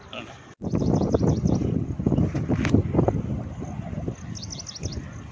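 Outdoor seaside ambience: after a brief quiet, irregular low rumbling wind noise on the microphone from about half a second in, with birds chirping in quick short series, once early and again near the end.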